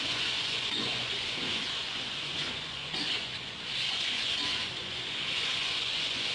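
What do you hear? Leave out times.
Shredded root vegetable and sliced beef sizzling in a wok while a spatula stirs and scrapes them, with a few sharp clinks of the spatula against the pan.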